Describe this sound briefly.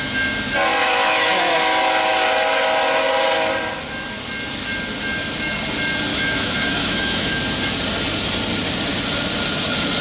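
CSX freight locomotive's air horn sounding the grade-crossing signal: two long blasts, a short one and a final long one, over the rumble of the approaching train.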